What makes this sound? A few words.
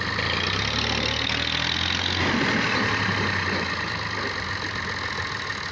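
tractor engine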